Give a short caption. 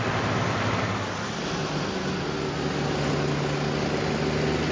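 Tractor engines running as a column of tractors drives past.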